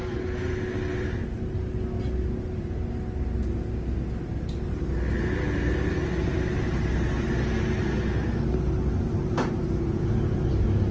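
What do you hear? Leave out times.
An engine running steadily, with a constant low hum and rumble.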